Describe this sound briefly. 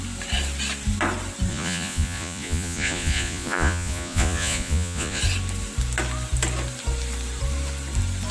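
Shredded carrots and vegetables sizzling in hot oil in a kadhai while a metal spatula stirs them, scraping and clicking against the pan many times.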